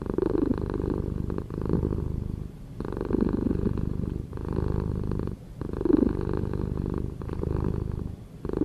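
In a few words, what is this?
cat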